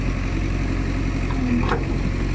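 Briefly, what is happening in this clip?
JCB 3DX backhoe loader's diesel engine running steadily.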